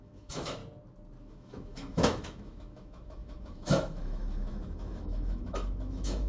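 Electric metre-gauge railcar (CJ ABe 4/4) moving off from a stop, heard from its driving cab: several sharp clunks, then from about four seconds in a low steady hum of the running gear and traction motors as it gathers way.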